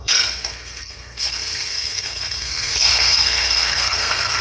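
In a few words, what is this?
frying pan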